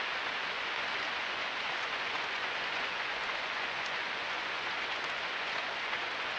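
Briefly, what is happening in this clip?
Night insect chorus, crickets trilling steadily in two high-pitched bands.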